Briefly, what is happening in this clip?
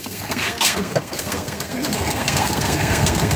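Domestic pigeons cooing, with a scattering of short, sharp knocks and rustles.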